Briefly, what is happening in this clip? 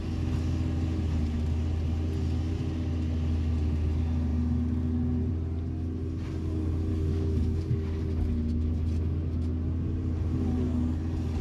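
Doosan hydraulic excavator's diesel engine and hydraulics running under working load, heard from inside the cab.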